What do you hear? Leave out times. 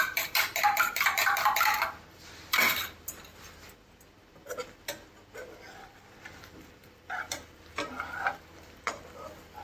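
A slotted metal spoon scrapes and taps against a non-stick frying pan as it works at a frying egg.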